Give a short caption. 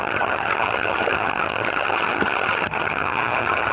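Water rushing and splashing along the hull of a small sailboat moving fast through choppy water.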